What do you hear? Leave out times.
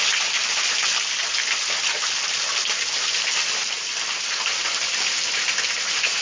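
Steady splashing hiss of falling water from a small waterfall trickling over a rock ledge onto the rocks below.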